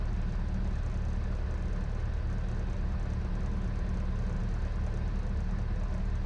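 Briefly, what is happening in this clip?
Beechcraft Musketeer's single piston engine and propeller running steadily, heard from inside the cabin.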